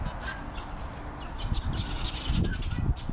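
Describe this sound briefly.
Helmeted guineafowl calling.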